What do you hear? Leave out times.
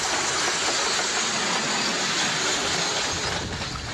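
PKP class Ol49 steam locomotive no. 4 and its passenger coaches passing close by: a loud, steady rush of running noise, with clicks from the wheels over the rail joints.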